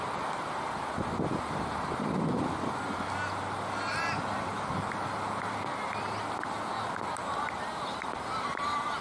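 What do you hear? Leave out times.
A crow cawing in two runs of repeated calls, over irregular low rumbling bursts that are the loudest sound.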